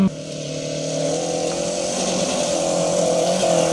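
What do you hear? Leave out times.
Ford Escort Mk2 rally cars driven hard on a gravel stage: the engine note climbs steeply as the car accelerates out of a corner, with gravel spraying off the tyres.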